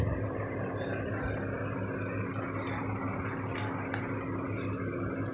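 Steady low background hum, with a soft knock early on and a few short rustles and clicks between about two and three and a half seconds in, from the plastic light fitting and its cardboard packaging being handled.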